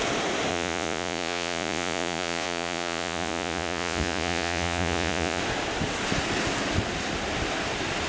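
Steady rush of surf with wind buffeting the microphone in uneven low thumps.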